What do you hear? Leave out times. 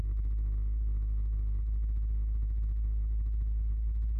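Suzuki Burgman 650 parallel-twin scooter being ridden, a heavy steady low rumble with the engine note underneath.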